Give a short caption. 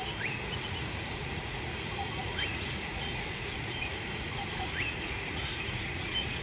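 Steady high-pitched chorus of crickets in the evening.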